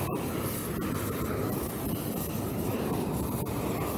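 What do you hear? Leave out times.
Long-wand propane weed-burner torch running steadily, its flame swept over timber boards to char the surface lightly.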